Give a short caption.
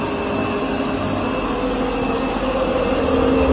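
Yeedi K700 robot vacuum running on carpet in spot-clean mode.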